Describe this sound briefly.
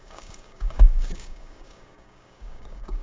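Plastic shrink-wrap being torn and crinkled off a cardboard trading card box in irregular crackly rustles.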